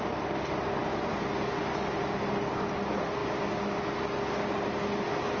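Scania L113CRL bus's six-cylinder diesel and ZF automatic gearbox heard from inside the saloon while under way at steady speed: a steady drone with a steady whine, and a lower hum that comes and goes, over road noise.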